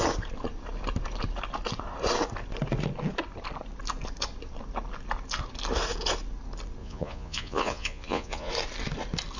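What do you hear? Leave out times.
Person slurping and chewing glass noodles stewed with pork ribs: wet mouth clicks and smacking throughout, broken by several louder slurps.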